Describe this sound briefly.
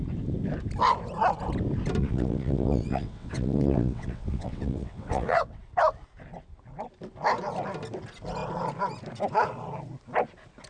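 Two Australian cattle dogs (heelers) barking repeatedly in sharp single barks at a lawn mower.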